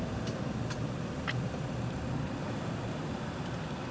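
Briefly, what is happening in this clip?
Steady low rumble of a car in motion heard from inside its cabin: engine and road noise at freeway traffic speed.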